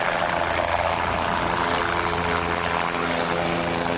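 Light helicopter flying low and banking hard, its rotor and engine giving a steady drone with several level tones underneath.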